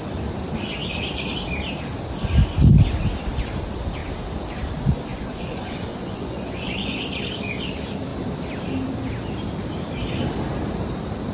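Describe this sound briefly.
A steady, high insect chorus, crickets by their sound, carries on without a break.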